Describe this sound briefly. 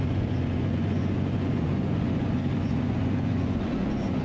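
Diesel engine of an old Marcopolo Viaggio coach running steadily at road speed, heard from inside the cabin with road noise.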